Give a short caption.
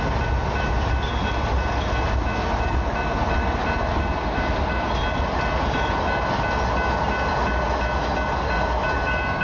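A freight train rolling past on steel wheels.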